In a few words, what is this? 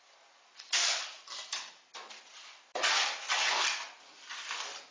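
scraping board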